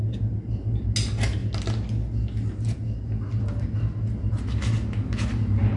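A plastic bag of butter crinkling and rustling as it is handled, with light clicks, starting about half a second in, over a steady low hum.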